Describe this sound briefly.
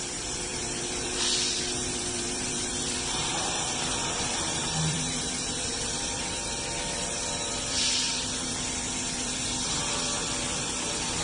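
Pade Velox T2 five-axis CNC machining centre running as it machines wooden chair parts.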